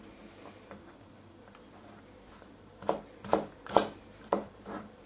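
Kitchen knife slicing a carrot lengthwise into strips on a cutting board. A stroke at the very start, a pause of about three seconds, then a run of about six short cuts, roughly two a second, each knocking the blade onto the board.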